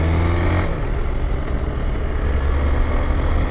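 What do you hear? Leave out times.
Motorcycle ridden along a mountain road: the engine running under steady riding with heavy wind noise on the bike-mounted microphone.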